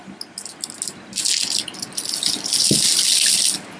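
Beaded bracelets and loose jewelry clicking and clattering as they are handled and set down. A dense rattle runs through the middle, with a soft thump about three seconds in.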